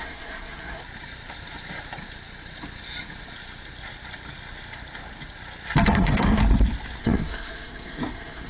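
Wind rushing over the microphone of a camera on a sailing dinghy, with water moving against the hull. About six seconds in, a loud buffeting burst lasts about a second, followed by two shorter bumps.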